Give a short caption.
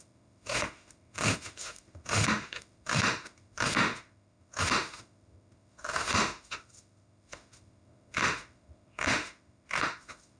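Kitchen knife slicing through small red onions and striking a plastic cutting board: about eleven separate cuts at an uneven, unhurried pace.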